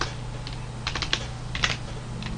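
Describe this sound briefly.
Typing on a computer keyboard: irregular runs of keystrokes with short pauses between them, over a low steady hum.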